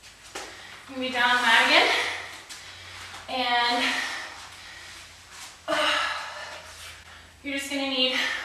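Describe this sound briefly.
A woman speaking in short phrases with breathy gasps between them, winded from a set of jumping jacks.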